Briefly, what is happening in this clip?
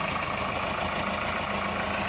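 Farmtrac 6060 tractor's diesel engine running steadily under load while it drives a rear rotary tiller chewing through roadside weeds and brush.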